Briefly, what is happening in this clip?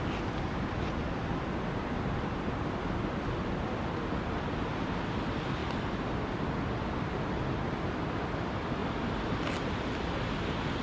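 A swollen, fast-flowing river rushing steadily, with a few faint clicks.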